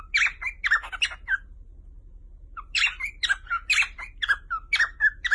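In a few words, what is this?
cockatiel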